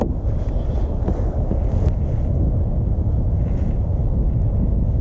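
Wind buffeting the microphone: a steady low rumble, with a couple of faint clicks.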